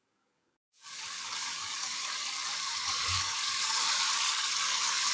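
Aloo keema (potato and minced-meat curry) sizzling in a wok: a steady hiss that starts about half a second in and slowly grows louder.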